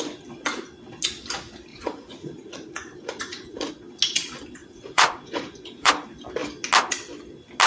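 Close eating sounds from a seafood boil: wet mouth smacks and clicks of chewing and sucking at fingers and shells, irregular and close together. From about five seconds in, louder sharp clicks come about once a second.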